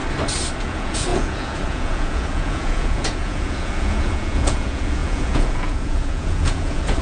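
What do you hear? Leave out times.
Cab of a UTTZ-6241.01 (MAZ-203T) trolleybus under way: a steady low rumble of the running gear and road with faint steady tones of the electric drive, and a handful of sharp clicks and rattles.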